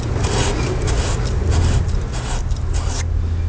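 Wire brush of a battery post cleaner twisted on a lead battery post, a rapid scratchy scraping of quick repeated strokes that stops about three seconds in. It is scouring the corrosion off the post.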